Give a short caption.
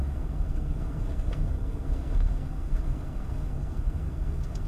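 Low rumble of a car's engine and tyres heard inside the cabin while driving, with a few light knocks.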